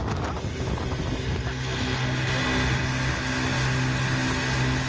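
Twin Chinese 40 hp outboard motors running at speed with a steady drone. Wind buffets the microphone for about the first second.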